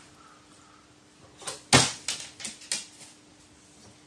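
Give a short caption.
A crow bathing in a plastic basin of water, beating its wings in the water and splashing in rapid spattering bursts.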